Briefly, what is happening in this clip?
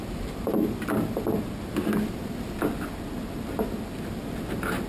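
Baby raccoon knocking plastic toy blocks about on a wooden shelf: irregular light clicks and taps.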